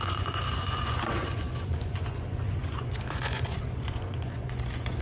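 Protective plastic film crackling as it is peeled off a long aluminium sheet-metal part, with one sharp snap about a second in, over a steady low hum.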